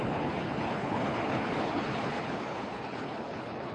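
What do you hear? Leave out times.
Rough sea surf breaking on a beach, heard as a steady rushing noise with wind on the microphone.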